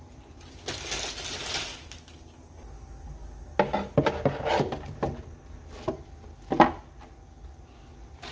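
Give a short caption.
Plastic instant-noodle packets crinkling as they are handled.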